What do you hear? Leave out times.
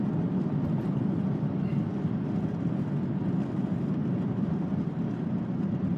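Steady driving noise heard from inside the cab of a VW T5 Transporter van, a drone of engine and tyres on the road.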